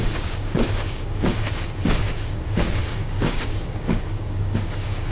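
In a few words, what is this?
footsteps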